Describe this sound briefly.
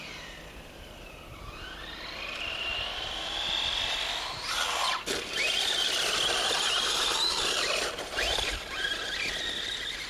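Whine of a Traxxas Stampede 4x4 RC truck's Turnigy 3665 brushless motor on a 3S LiPo. It rises and falls in pitch over and over as the truck speeds up and slows, with a couple of sharp knocks.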